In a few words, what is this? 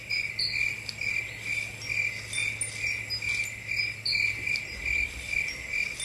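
cricket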